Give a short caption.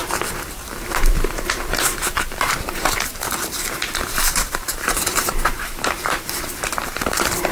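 Stack of paper airplane template sheets handled and leafed through by hand: quiet rustling and crinkling of paper with scattered small ticks.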